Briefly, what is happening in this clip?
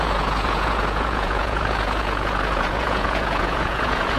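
Diesel locomotive running.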